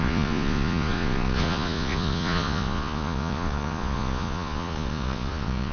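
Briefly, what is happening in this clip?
An OMP M2 class 200 electric RC helicopter whirring as it sits on gravel, its rotor and motor slowly winding down.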